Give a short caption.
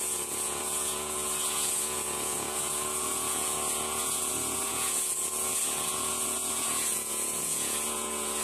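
A backpack brush cutter's engine running steadily at high speed while the blade cuts through grass and brush, its pitch dipping slightly now and then.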